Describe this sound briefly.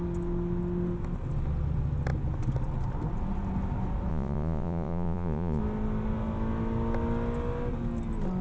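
Honda Civic Type R's 2.0-litre K20 four-cylinder engine heard from inside the cabin, running hard at high revs with steady road and tyre rumble underneath.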